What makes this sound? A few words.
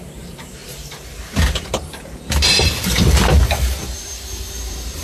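metal clang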